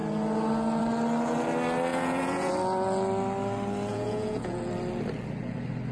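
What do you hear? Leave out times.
Super GT race car engines accelerating hard through a wet corner, the note climbing steadily.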